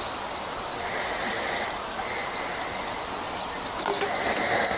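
Steady outdoor background noise by the water. About four seconds in come two sharp knocks, and near the end a bird starts a rapid high trill.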